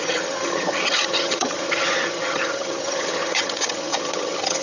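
Scattered light clicks and knocks of cooking utensils, the sharpest about one and a half seconds in, over a faint steady hum.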